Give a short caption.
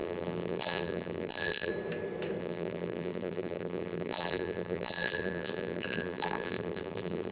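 Hand hammer striking glowing steel on a French anvil, each blow leaving a short bright ring. About fifteen blows at an unhurried, uneven pace, often in pairs.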